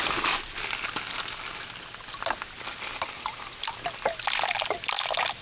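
Water trickling and dripping out of a hydraulic ram pump as its pressure tank is drained, letting air back into the tank; the flow fades over the first couple of seconds. One sharp click comes about two and a half seconds in, with a few smaller clicks after it.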